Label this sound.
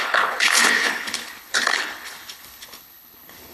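object handling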